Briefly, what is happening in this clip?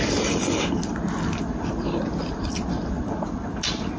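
A person chewing and eating rice with fried pork close to the microphone: many small, irregular mouth clicks and crunches.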